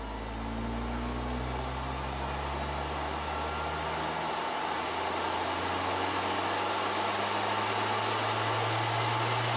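Treadmill DC drive motor with its flywheel, speed control turned all the way up. It spins up with its hum rising in pitch over about five seconds, then runs steadily at top speed with a loud whooshing whir.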